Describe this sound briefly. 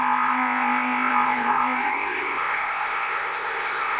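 Motorcycle engine held at high revs in a standing burnout, the bike stood upright on its rear wheel with the tire spinning against the pavement.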